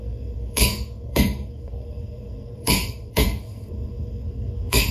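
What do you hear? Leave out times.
Click-type torque wrench tightening wheel lug nuts and clicking as each reaches its 95 ft-lb setting.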